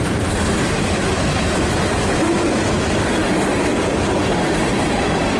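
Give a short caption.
Loaded manifest freight cars (tank cars, covered hoppers and boxcars) rolling past at track speed: a steady rumble with the clatter of steel wheels over the rails.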